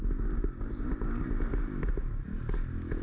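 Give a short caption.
Off-road dirt bike engine being ridden hard, its revs rising and falling constantly with throttle changes, along with rattling and scraping from the bike.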